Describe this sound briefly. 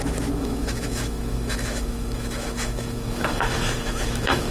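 Ink blending tool rubbing and dabbing Distress ink onto a coloring-book page: soft, scratchy rubbing with a few sharp taps.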